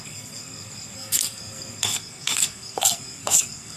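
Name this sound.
spoon stirring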